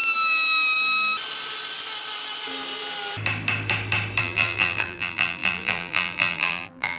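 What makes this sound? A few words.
chisel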